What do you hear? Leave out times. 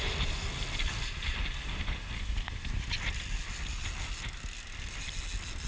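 Wind buffeting the microphone, a steady uneven low rumble, with a few faint clicks.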